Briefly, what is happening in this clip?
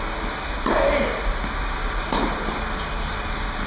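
Tennis racket hitting the ball in a drill.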